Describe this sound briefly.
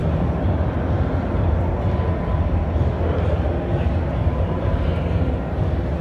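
Steady low rumble of a large exhibition hall's background noise, with faint distant voices mixed in.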